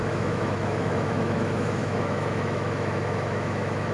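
Steady background hum with an even hiss, unchanging throughout: room tone.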